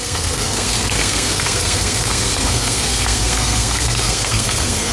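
Cornmeal festival dumplings deep-frying in hot oil: a steady, fairly quiet sizzle full of fine crackling.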